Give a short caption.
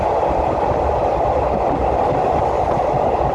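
Passenger train running along the track, heard from on board: a steady rumble and hiss of the wheels on the rails, with scattered small clicks.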